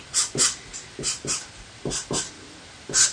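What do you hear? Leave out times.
Fine point marker drawing on printer paper: a faint series of short scratchy strokes, mostly in quick pairs.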